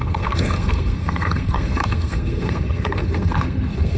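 Scattered light clicks and taps of a hollow plastic toy double-decker bus being handled and turned over, at irregular spacing, the sharpest about two seconds in.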